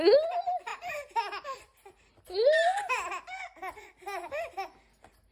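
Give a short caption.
Seven-month-old baby laughing in three bouts, each opening with a rising squeal and breaking into quick repeated giggles.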